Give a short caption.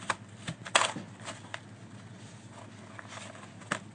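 African grey parrot chicks shuffling on newspaper bedding in a plastic box: irregular sharp clicks, taps and paper rustles.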